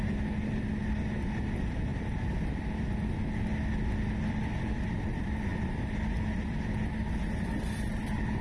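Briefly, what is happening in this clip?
JR West 221 series electric train running at a steady speed, heard from inside the passenger car: a continuous rumble of wheels on rail with a steady hum that holds its pitch.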